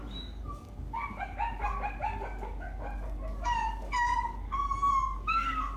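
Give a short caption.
A puppy whining and yipping in a string of high-pitched cries.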